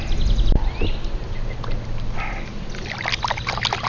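Water splashing and trickling from about three seconds in, as a smallmouth bass held in the hand is lowered into the river and released beside a kayak, over a low steady rumble.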